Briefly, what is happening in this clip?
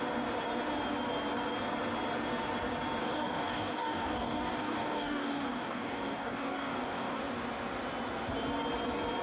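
Canister upholstery vacuum machine running continuously as its hose nozzle is worked over a fabric sofa.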